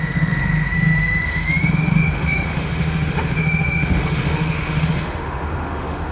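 Angle grinder cutting metal, a steady high whine that rises slightly in pitch about one and a half seconds in and cuts off suddenly about five and a half seconds in. Underneath it, motorbike engines are running.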